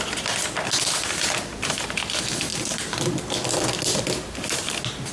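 A sheet of kraft paper being folded and creased by hand: irregular crisp crackles and rustles of the paper, with a sharper snap about four seconds in.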